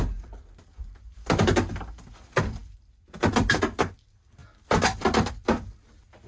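Old carpet being pulled up off the floor of a truck camper's over-cab bed and rolled up: a string of short tearing and thumping noises in bunches about a second apart.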